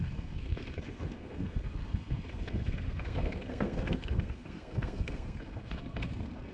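Mountain bike rolling fast down a dirt singletrack: tyre noise and the bike rattling over rough ground, with many small clicks and knocks and wind buffeting the microphone.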